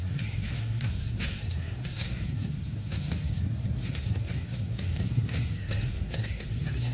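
Macaque tearing and biting at a green coconut's husk and flesh: irregular crackling, snapping clicks, several a second, over a low steady rumble.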